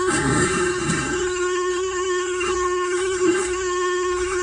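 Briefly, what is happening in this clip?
A steady electrical hum made of several fixed tones, with a few faint soft rustles and ticks over it.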